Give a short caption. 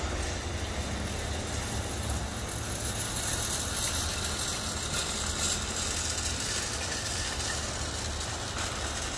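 Steady low rumble of motor-vehicle noise, with no distinct events standing out.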